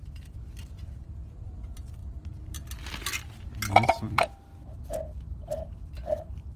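Cast-iron tractor water pump and fan parts clinking and clanking as they are handled on concrete, with a loud cluster of metal knocks about three to four seconds in.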